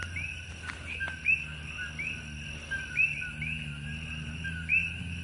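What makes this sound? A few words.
frogs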